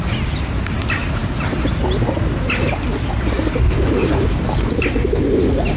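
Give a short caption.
A flock of feral rock pigeons cooing.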